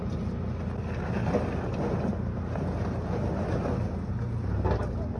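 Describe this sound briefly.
A farm loader's diesel engine running under load as it tows a stuck electric forklift across loose stone on a strap.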